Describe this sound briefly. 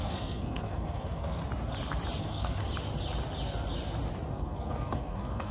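A steady high-pitched insect drone.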